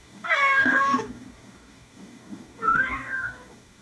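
A cat meowing twice, faintly: one meow about half a second in and a second, slightly longer one about three seconds in.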